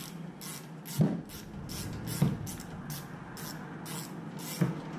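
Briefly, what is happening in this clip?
Hand ratchet on the 12 mm brake caliper bolt.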